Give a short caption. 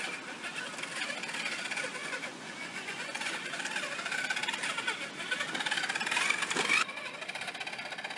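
Electric drive motor and gears of a scale R/C crawler truck whining, the pitch rising and falling over and over as the throttle changes while it crawls over roots and dirt.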